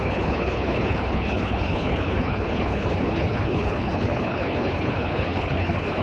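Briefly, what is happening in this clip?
Steady background noise of a large exhibition hall: a constant low hum under an even hiss, with no distinct voices or machine strokes.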